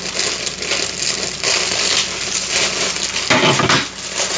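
Plastic packaging bag crinkling and rustling as it is handled and pulled open by hand, with a louder crackle about three and a half seconds in.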